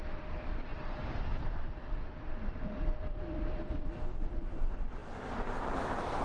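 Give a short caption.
Jet engines of a Boeing 757-300 on its landing rollout: a loud, steady rush.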